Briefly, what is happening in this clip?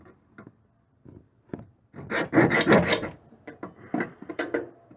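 Hand-held metal tool scraping rapidly back and forth under a 1992 Ford F-150's dash, cleaning away the remains of the broken dash bracket mount by hand.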